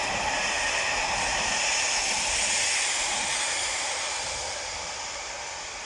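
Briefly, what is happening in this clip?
Electric-hauled passenger train running away down the line.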